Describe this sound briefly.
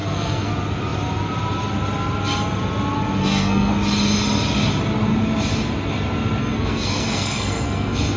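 Interior of a Queensland Rail SMU 220-series electric multiple unit under way: the electric traction drive whines.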